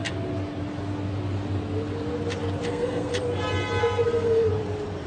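City transit vehicle running with a steady low hum and a motor whine that rises and then falls. A short horn toot sounds about three and a half seconds in, with a few sharp clicks around it.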